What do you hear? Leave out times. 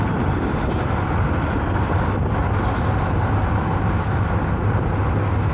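Car driving on a road.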